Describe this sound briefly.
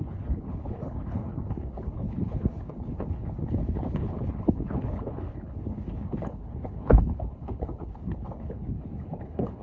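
Wind buffeting the microphone as a gusty rumble.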